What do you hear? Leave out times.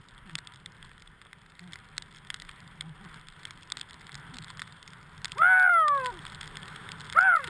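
Skis hissing and crackling through deep powder snow, heard from a helmet-mounted camera, with many small clicks and taps.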